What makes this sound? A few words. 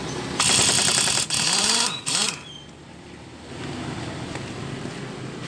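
impact wrench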